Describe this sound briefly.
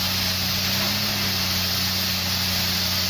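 Komatsu PC300 hydraulic excavator's diesel engine running steadily under working load while it digs and swings. The engine note dips and lifts slightly several times as the hydraulics take up load.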